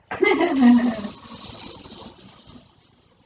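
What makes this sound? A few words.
voice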